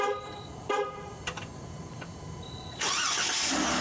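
A 2015 Jeep Wrangler Unlimited Rubicon, remote-started from the key fob: two short horn chirps about 0.7 s apart, then about three seconds in its 3.6-litre Pentastar V6 cranks, catches and settles into a steady run.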